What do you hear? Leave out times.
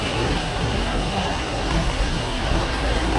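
Dense rush-hour street traffic heard from a bicycle riding in its midst: motorcycle, jeepney and bus engines with road noise, a steady loud mix with a deep rumble underneath.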